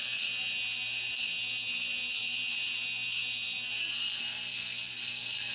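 Strobe of a Wheelock NS4-2415 horn/strobe whining steadily and high-pitched as it charges and flashes, with a faint tick about once a second and a low hum underneath. The whine eases slightly about three and a half seconds in.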